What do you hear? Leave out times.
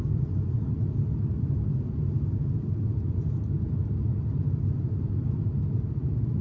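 Steady low cabin drone of an Airbus A350-900 in flight on approach: airflow over the fuselage and its Rolls-Royce Trent XWB engines, heard from inside the passenger cabin.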